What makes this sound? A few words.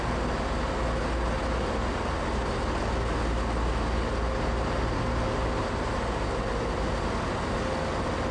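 diesel train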